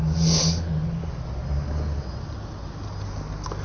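Car engine running close by, a low hum that is loudest in the first two seconds, with a short hiss about half a second in.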